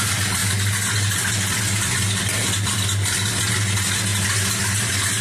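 Dodge Super Bee's 440 Six Pack V8 idling steadily after a start from long storage, still on old fuel that the owner reckons should probably be replaced with fresh.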